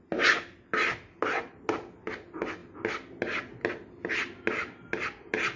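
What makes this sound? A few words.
spoon scraping bowl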